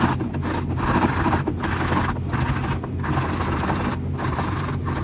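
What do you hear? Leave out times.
An ingredient for dog food being ground by hand.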